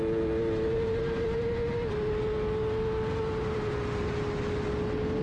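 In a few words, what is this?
motorcycle engine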